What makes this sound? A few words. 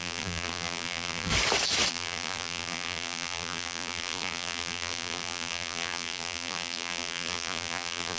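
rain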